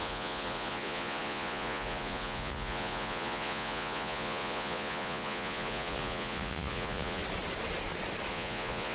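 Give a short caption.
Waterfall rushing: a loud, steady noise of falling water, with wind rumbling on the microphone.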